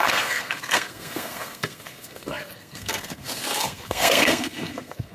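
Shovel scraping and crunching through a sand, gravel and cement mix on the ground, a few separate strokes, the loudest about half a second in and another near the end.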